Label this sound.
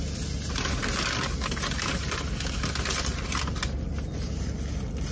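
paper wrapper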